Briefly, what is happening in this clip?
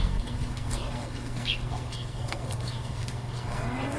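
Rooster crowing.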